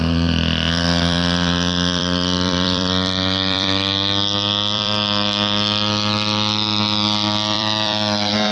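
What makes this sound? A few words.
model airplane engine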